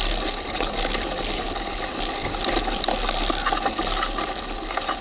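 Mountain bike rolling downhill over a muddy, rutted trail, heard from a camera mounted on the bike's front end: a steady rattle of the bike over the bumps with many scattered clicks and ticks, over the noise of the tyres on wet ground.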